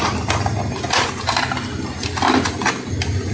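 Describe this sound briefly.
Aluminium foil crinkling in faint, irregular clicks and crackles as hands work a thread around a foil-wrapped fish.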